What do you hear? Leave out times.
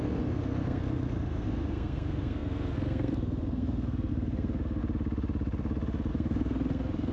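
Dirt bike engine heard from the rider's own position while riding a dirt trail, its pitch rising and falling with the throttle and gear changes. A few brief sharp clicks or knocks cut through now and then.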